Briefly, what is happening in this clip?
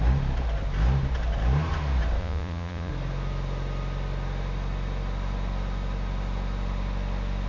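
Mazda MX-5 Miata NB's four-cylinder engine heard at the tailpipe through a Supercat aftermarket muffler.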